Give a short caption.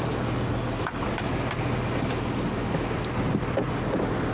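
Steady low hum under an even hiss of wind and water on an open boat at sea.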